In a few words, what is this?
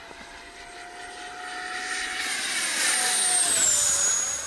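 RC jet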